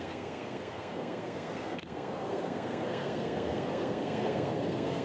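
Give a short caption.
Sea surf breaking and washing over shoreline rocks: a steady, loud rush of whitewater.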